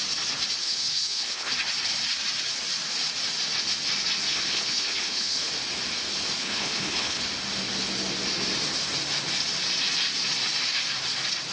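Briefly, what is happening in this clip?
Steady, high hiss of a Jieneng commercial steam cleaner's spray gun jetting steam over a car engine.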